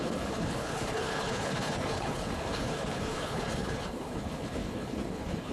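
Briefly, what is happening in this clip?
Wind buffeting the microphone, a steady low rumble throughout.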